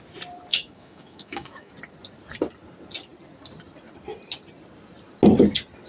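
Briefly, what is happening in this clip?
Two people eating rice and chicken by hand at close range: chewing and small mouth clicks scattered throughout.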